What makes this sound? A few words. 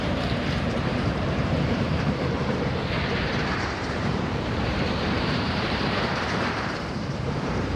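freight train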